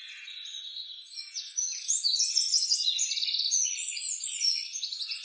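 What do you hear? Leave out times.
Outdoor chorus of small animal calls, chirping birds with frogs among them, made of many overlapping high chirps and short calls that swell in louder stretches.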